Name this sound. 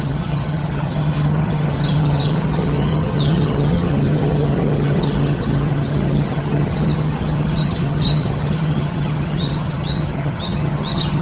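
bird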